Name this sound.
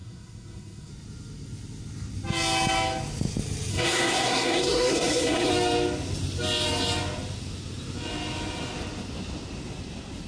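freight train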